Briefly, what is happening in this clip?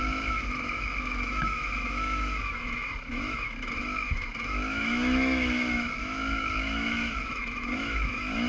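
Dirt bike engine heard from the rider's position, revving up and down as the bike accelerates and backs off along a sandy trail.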